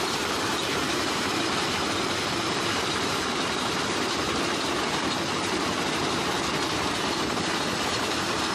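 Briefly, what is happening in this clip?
Janta Express passenger train running at speed, heard from an open coach door: a steady rush of wheel-on-rail noise and wind alongside a long line of goods wagons on the next track.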